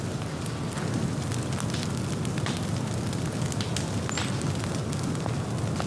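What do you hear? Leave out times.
Forest ground fire burning through dry leaf litter and fallen logs: a steady low rushing with scattered sharp crackles and pops at irregular intervals.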